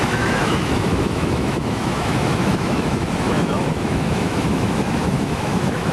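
Ocean surf breaking and washing in over shallow sand, with wind buffeting the microphone.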